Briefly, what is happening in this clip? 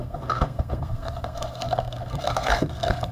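Foil wrapper of a trading card pack being torn open and crinkled, with irregular crackles and clicks as the cards are handled.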